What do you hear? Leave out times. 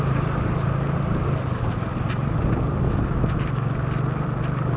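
Motorbike ridden through heavy rain: a steady low drone of engine and wind under the hiss of tyres and rain on the wet road, with scattered raindrops ticking on the camera.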